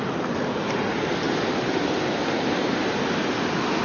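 Steady rush of water pouring through Saylorville Dam into the current below, an even noise with no break.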